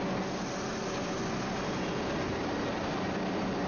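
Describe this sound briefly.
R62A New York City subway train pulling out of a station and running past: a steady loud rumble and clatter of steel wheels on rail.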